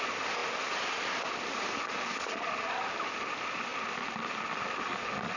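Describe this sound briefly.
Steady faint hiss of room tone.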